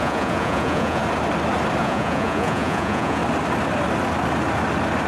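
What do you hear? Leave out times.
Several farm tractors' diesel engines running as the tractors drive slowly past one after another, a steady dense engine noise.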